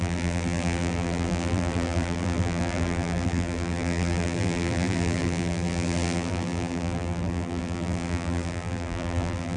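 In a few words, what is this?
sea waves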